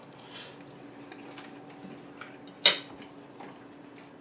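A metal fork clinking on a plate: a few faint small clicks, then one sharp clink about three seconds in. A faint steady hum runs underneath from about a second in.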